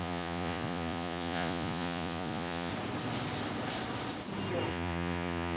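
Busy shop ambience: a steady roar of background noise with indistinct voices. There are a few soft rustles in the first part, and a low hum comes up about two-thirds of the way through.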